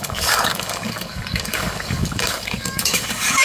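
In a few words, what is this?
ladle stirring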